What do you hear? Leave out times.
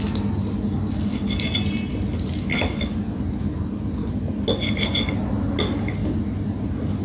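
Close-up mouth sounds of eating chow mein noodles: wet chewing and slurping of noodle strands. Now and then a metal fork clicks and clinks against a ceramic plate, a few times with a short ring. A low steady hum runs underneath.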